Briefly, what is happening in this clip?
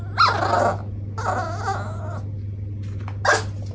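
Yorkshire terrier puppy whining for attention in three wavering cries.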